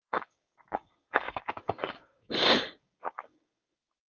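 Footsteps on dry leaf litter and rock, a few irregular steps. About two and a half seconds in comes a single short, loud sneeze from the walker, followed by two more steps.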